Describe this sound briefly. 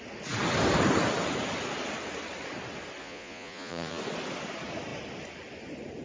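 Small waves breaking and washing up a flat sandy beach over a steady hiss of surf.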